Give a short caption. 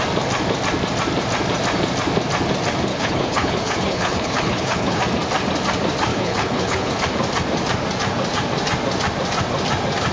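1904 Deutz horizontal single-cylinder stationary gas engine running steadily, with a rapid, even mechanical clatter that does not change.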